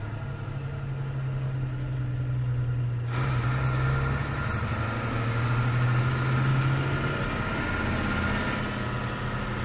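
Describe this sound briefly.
1984 Bedford 10-ton truck's six-cylinder diesel engine running steadily, heard from inside the cab.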